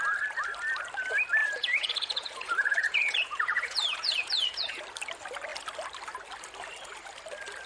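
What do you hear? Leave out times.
Small songbirds singing in rapid chirps, fast trills and short whistles, over a steady trickle of running water.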